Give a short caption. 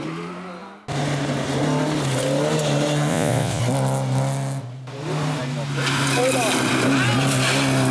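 Rally cars driven hard on a loose gravel stage, one after another in short clips: engines revving high, pitch rising and falling with gear changes and lifts off the throttle, over the noise of tyres on gravel. The sound changes suddenly several times as one car's pass gives way to the next.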